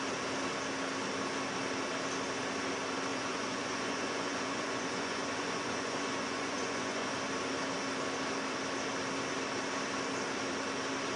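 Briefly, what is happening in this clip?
Metal lathe running steadily as it takes a turning cut along a steel jack screw: a continuous motor and gear hum with a steady low tone over the hiss of the cut.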